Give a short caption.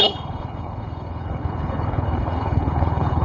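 Motorcycle running steadily at low road speed with a continuous engine rumble.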